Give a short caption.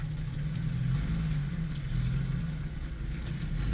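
Jeep engine running steadily at low revs as it crawls over a rock garden.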